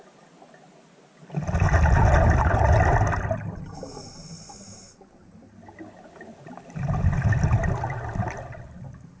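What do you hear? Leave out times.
Scuba diver breathing through a regulator underwater: a short high hiss of the regulator on each inhale.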